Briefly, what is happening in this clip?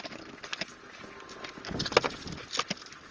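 Light metallic clinks and taps of hand tools and parts being handled at a quad's front hub and steering joints.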